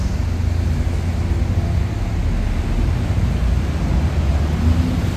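Steady outdoor city background: an even rumbling noise, heaviest in the low end, with no distinct events.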